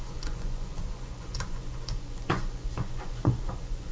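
Irregular light clicks and taps of a stylus on a tablet as handwriting is written, several in quick succession between about two and a half and four seconds in, over a low steady hum.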